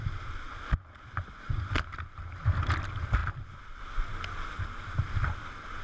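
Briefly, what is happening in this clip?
Churning whitewater in a river whirlpool heard close up through a GoPro that is being dunked under and brought back up: a steady rumble of turbulent water with gurgling and splashing.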